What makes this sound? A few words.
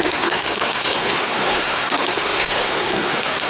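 cable cutting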